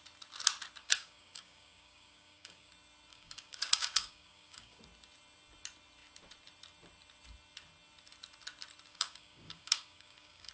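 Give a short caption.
Plastic Megaminx puzzle being turned by hand: clusters of sharp clicks and clacks as its faces snap round, with pauses between turns. A faint steady hum runs underneath.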